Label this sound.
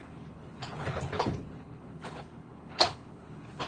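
nail polish bottles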